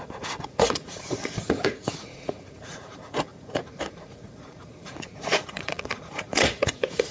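Hands handling and opening a cardboard trading-card box: scattered light clicks and rustles of the cardboard, with one sharper snap near the end.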